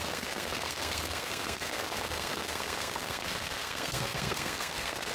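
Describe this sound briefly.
Heavy rain falling steadily on the forest and on a tarp awning, with a few sharper taps standing out now and then.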